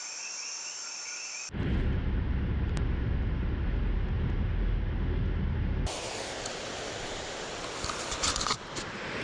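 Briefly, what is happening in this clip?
Car cabin noise at highway speed.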